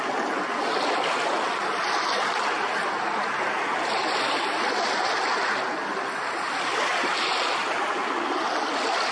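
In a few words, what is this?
waves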